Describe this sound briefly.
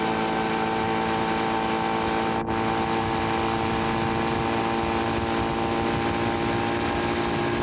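Motorboat engine running steadily.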